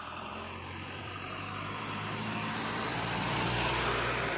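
A truck driving past close by. Its engine hum and road noise grow louder to a peak near the end of the pass, then start to fade.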